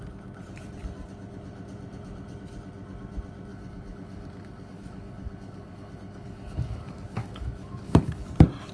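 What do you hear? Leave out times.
Steady low background drone with handling noise from mobile phones on a table.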